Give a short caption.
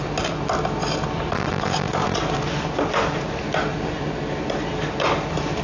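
A metal fork mashing canned tomatoes inside a tin can.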